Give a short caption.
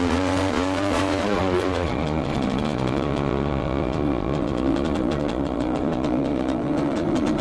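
1981 Husqvarna 430CR two-stroke single-cylinder motocross engine under way, revving up hard and easing off through the gears, with four strong rising runs. The engine has a rejetted carburettor, a new piston and a repacked muffler.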